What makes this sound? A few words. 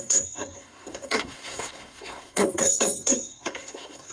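forge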